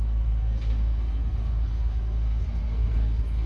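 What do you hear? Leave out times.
Scania N270UB OmniCity bus's five-cylinder diesel engine and drivetrain running under way, a steady deep rumble heard from inside the passenger saloon.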